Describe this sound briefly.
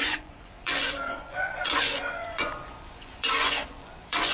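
Metal ladle scraping and knocking against a wok while stirring a simmering sauce that is thickening with tapioca-starch slurry, with a light sizzle.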